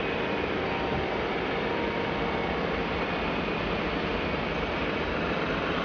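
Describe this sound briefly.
Radio-controlled scale trucks' engine sound running steadily, a continuous diesel-like rumble and hum with no sharp events.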